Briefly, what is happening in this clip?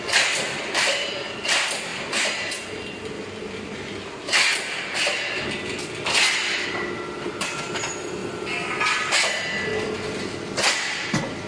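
CNC angle-steel punching line running: irregular metal clanks and knocks from the steel angle sections and the machine's moving parts, over a steady machine hum.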